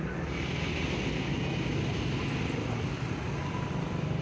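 Street traffic: a motor vehicle engine runs with a steady low rumble, and a higher hiss comes in about half a second in.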